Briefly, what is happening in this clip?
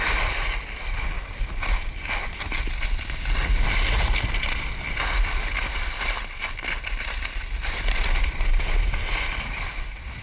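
Skis sliding and scraping over firm snow in uneven surges, with wind rumbling on the action camera's microphone.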